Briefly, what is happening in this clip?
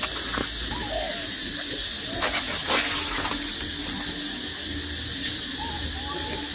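Steady high hiss of outdoor ambience, with a few faint short squeaks from long-tailed macaques and a handful of sharp clicks or taps.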